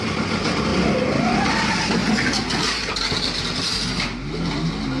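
Old motor scooter's engine running and revving hard as the scooter lurches off and the rider loses control of it.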